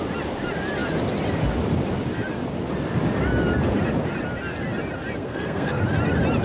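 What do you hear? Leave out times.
Surf washing on a beach in slow swells, with many short bird calls chirping over it.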